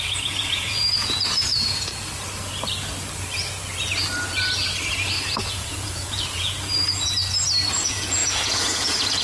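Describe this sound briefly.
Songbirds singing in a busy chorus.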